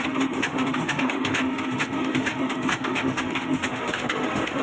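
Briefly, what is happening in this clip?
22 HP Ruston Hornsby single-cylinder diesel engine running steadily with a regular rhythmic beat, under load driving a belt-driven tube-well pump.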